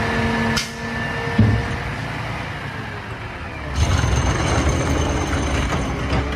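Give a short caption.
McNeilus ZR automated side-loader garbage truck emptying curbside carts: the engine and hydraulics rise and fall in pitch as the arm grabs, lifts and shakes out a cart, with a string of sharp knocks as it dumps.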